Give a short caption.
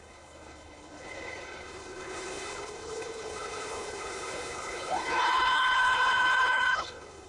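A man's call to prayer (adhan), cried out with his hands cupped at his ears.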